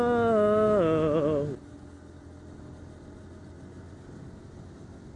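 Sport motorcycle engine running at high revs with a pitch that wavers, then cutting back sharply about two seconds in to a quieter steady drone of engine, tyres and wind while cruising.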